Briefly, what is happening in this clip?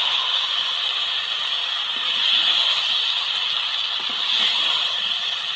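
A metal spoon clicking and scraping against a clay pot as fried potatoes are stirred into chicken curry, over a steady sizzle.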